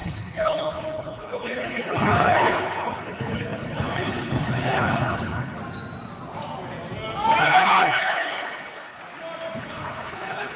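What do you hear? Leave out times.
Basketball game in a sports hall: the ball bouncing on the wooden court and players' and bench voices calling out, echoing in the large hall.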